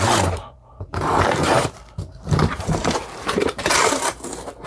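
Scissors slicing through packing tape along the seam of a cardboard box, then the cardboard flaps being pulled open in a series of scraping, rustling bursts.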